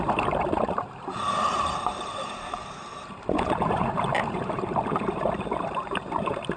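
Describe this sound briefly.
Scuba regulator breathing underwater.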